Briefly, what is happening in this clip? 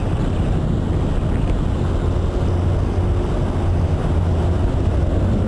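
Riding on a motorcycle: steady wind rush on the microphone with the engine running underneath.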